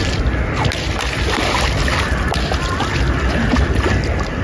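Seals slapping their flippers on the water and against their bodies: about five sharp slaps at uneven intervals over splashing water.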